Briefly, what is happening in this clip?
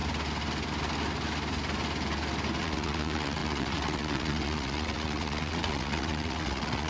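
A 2006 Powerscreen Chieftain 1400 mobile screening plant running steadily under load: its diesel engine and vibrating screen drone evenly beneath a constant rushing noise of sand and gravel passing over the deck and conveyor.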